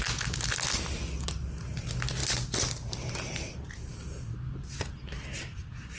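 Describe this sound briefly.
A foil Dragon Ball Super Card Game booster pack wrapper being torn open and crinkled by hand.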